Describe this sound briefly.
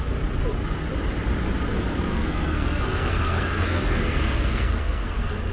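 City street traffic.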